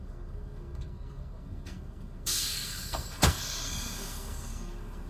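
Tour bus idling with a low rumble. About two and a half seconds in, its compressed-air system lets out a loud hiss that fades away, a sharp clunk follows about a second later, and a short hiss comes again near the end.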